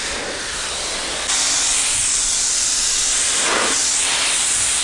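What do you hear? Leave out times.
Pressure washer spraying a whole salmon.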